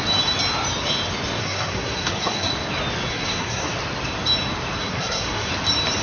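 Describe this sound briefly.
Floodwater running down a narrow drainage channel, a steady trickling and splashing over many small clicks and drips.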